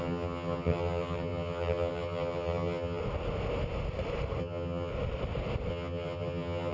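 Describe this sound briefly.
Longboard's soft urethane wheels (Plasma B+ 78a, 69 mm) rolling fast on asphalt: a steady roar mixed with wind buffeting the pole-mounted camera's microphone, with a few sharp clicks from the board passing over cracks in the road.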